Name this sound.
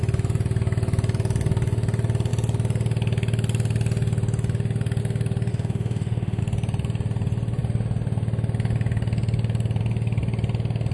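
engine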